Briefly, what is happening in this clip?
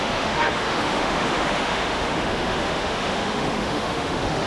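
Ocean surf breaking and washing up a sandy beach in a steady rush, with wind buffeting the microphone.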